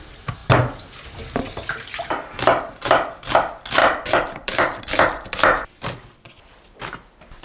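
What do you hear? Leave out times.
Kitchen prep sounds.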